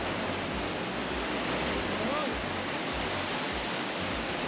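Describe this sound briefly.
River water rushing through a narrow limestone gorge, a steady roar of water noise.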